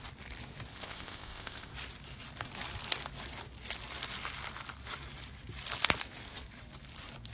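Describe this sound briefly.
Slime squeezed and kneaded by hand, giving a dense crackling and popping.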